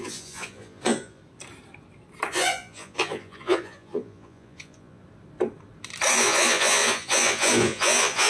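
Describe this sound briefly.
Cordless drill/driver running in short runs, driving screws into a treadmill's handlebar frame.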